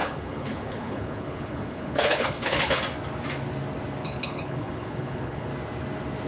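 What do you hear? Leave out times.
Clatter of metal kitchen utensils and dishes.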